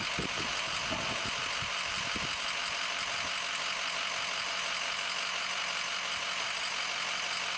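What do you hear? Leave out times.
Pickup tow truck's engine idling steadily as its motorcycle lift raises the bike onto the bed.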